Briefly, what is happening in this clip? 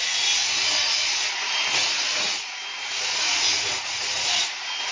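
Angle grinder grinding along the cut edge of a steel sheet, rounding off its corner.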